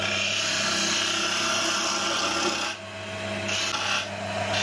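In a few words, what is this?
wood lathe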